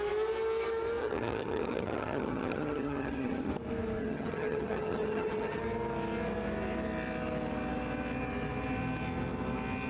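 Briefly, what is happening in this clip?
Several mini sprint race cars running together on a dirt oval. The overlapping engine notes rise and fall as the cars accelerate down the straights and lift through the turns.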